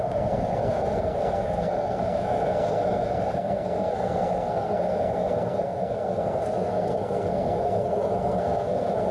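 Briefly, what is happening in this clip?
Steady, unbroken rushing drone of a backyard metal-melting furnace's burner running.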